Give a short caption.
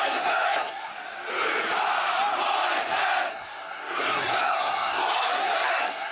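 Football supporters chanting in unison in a stadium stand.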